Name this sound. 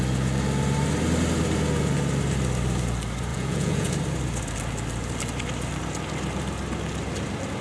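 car engine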